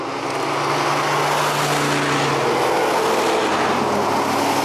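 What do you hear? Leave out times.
Cars passing one after another through a bend, their engines accelerating, with engine notes that rise and fall.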